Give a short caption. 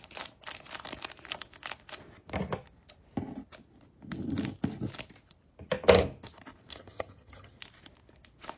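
Foil Pokémon booster pack wrapper crinkling and rustling as it is handled and cut open with scissors, with a few louder crackles.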